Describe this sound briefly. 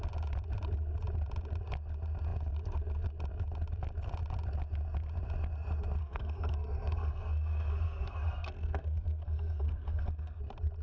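Steady low rumble of wind and vibration on a handlebar-mounted action camera while riding a dirt singletrack trail, with many small knocks and rattles from bumps in the trail.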